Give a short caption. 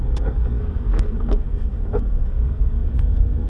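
Steady low rumble of a car driving along a wet road, engine and tyre noise heard from inside the cabin.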